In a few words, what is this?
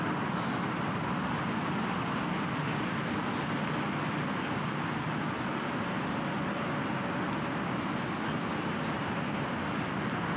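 outdoor ambience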